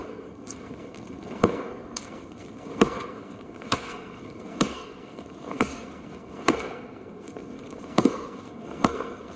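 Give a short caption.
A Schrade Makhaira brush sword chopping into the trunk of a dead tree.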